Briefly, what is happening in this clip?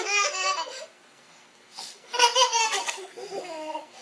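A toddler laughing in three bursts, each a quick run of high-pitched pulses, with short quiet gaps between them.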